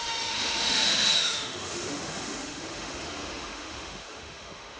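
Jet airliner passing low overhead on landing approach: a high engine whine and rushing jet noise, loudest about a second in, with the whine dropping in pitch as the plane goes past, then the rumble fading.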